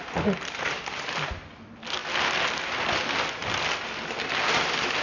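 Clear plastic bag wrapping a chair rustling and crinkling as the chair is pulled out of its cardboard box and handled, with a brief pause about one and a half seconds in.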